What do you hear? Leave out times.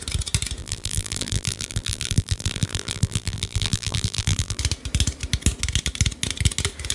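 Fingers and fingernails tapping and scratching quickly on an aluminium drinks can held close to the microphone: a dense run of small clicks mixed with low thuds.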